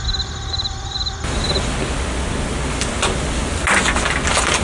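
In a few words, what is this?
paper handling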